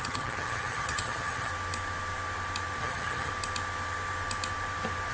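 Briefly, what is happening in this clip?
Computer keyboard keys and mouse buttons clicking in scattered, irregular taps, over a steady electrical hum with a faint high whine and hiss.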